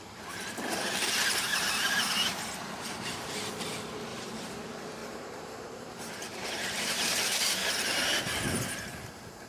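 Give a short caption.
Traxxas E-Maxx electric RC monster truck driven in about four fast bursts. Each burst brings a high whine from its twin electric motors that swells and fades as the truck speeds up and passes.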